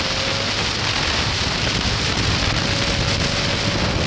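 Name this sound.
wind noise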